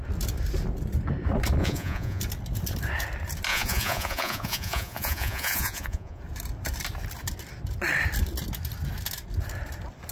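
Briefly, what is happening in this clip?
Longswords clashing in sparring: a series of sharp blade-on-blade strikes and knocks at irregular intervals, over a steady low rumble of wind on the microphone.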